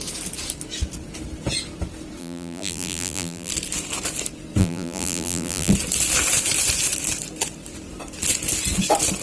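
Woven plastic sack rustling and crinkling as a hand rummages through the vegetables inside it, with a few short knocks, the loudest about five and a half seconds in.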